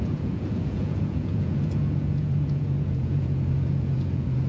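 Cabin noise of a Boeing 737-800 rolling along the runway after touchdown, heard from a window seat beside the engine: a loud, steady low rumble, with a low hum from the CFM56-7B engine that comes up about one and a half seconds in.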